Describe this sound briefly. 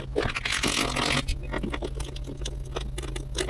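Small clicks, taps and rustles of hands and a pointed tool working wire and thread along a stiff plastic hat brim under a sewing machine's presser foot, with two short crinkling rustles, over a steady low hum.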